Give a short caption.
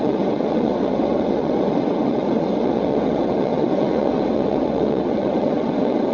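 Steady cabin drone of a Lockheed L-188 Electra's four Allison 501 turboprop engines and propellers in flight, heard through the fuselage by the wing, with a steady high whine over the low hum.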